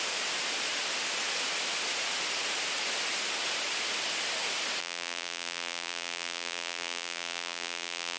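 Steady rush of a waterfall cascading over boulders, an even hiss that holds at one level throughout.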